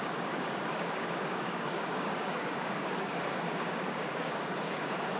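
Steady, unchanging rushing noise of aquarium water circulation and aeration, with air bubbling at the tank's surface.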